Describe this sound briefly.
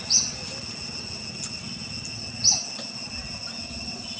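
Steady, high insect drone.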